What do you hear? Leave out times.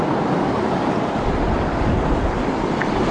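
Steady rush of a fast-flowing river over a shallow stony bed, with wind buffeting the microphone.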